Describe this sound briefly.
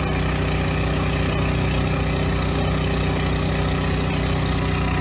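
An engine running steadily at a constant idle, unchanging throughout.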